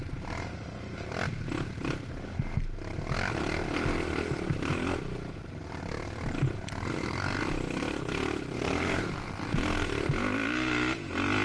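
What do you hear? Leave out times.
Honda TRX450ER quad's single-cylinder four-stroke engine being raced hard on a rough dirt trail, revving up and dropping off again and again as the throttle is worked.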